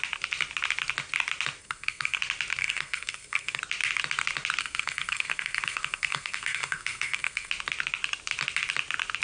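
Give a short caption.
Continuous touch-typing on a custom Matrix 6XV 3.0 Corsa mechanical keyboard with an aluminium plate, Nerrysicles franken switches (Cherry top housing, Tangerine bottom housing, Nebula stem), Cherry stabilisers and CRP keycaps. The keystrokes come in a dense, unbroken run without pauses.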